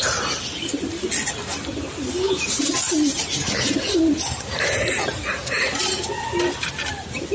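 Pigeons cooing: a run of short, low coos repeating from about two seconds in.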